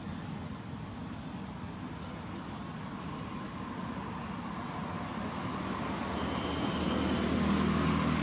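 Motor vehicle traffic: a steady road noise, with a vehicle's engine rumble swelling about seven seconds in and fading near the end.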